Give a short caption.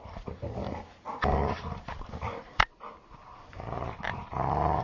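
Golden retriever growling in rough, repeated bursts while pulling on a rope toy in tug-of-war: playful growling, not aggression.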